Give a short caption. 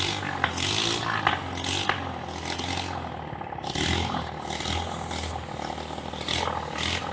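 Small air-cooled petrol engine with water injection running on a test rig, its revs rising and falling.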